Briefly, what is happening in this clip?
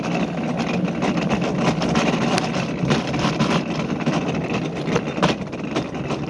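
Luge cart's wheels rolling and rattling on a concrete track, getting louder as it picks up speed, with frequent small knocks and clatters.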